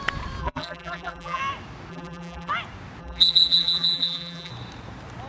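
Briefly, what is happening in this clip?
Scattered shouting voices from the sideline and field of a youth football game.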